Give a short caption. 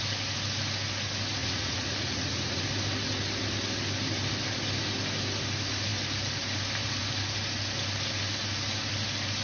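Marinated chicken pieces frying in oil in a wok, a steady sizzle, with a constant low hum underneath.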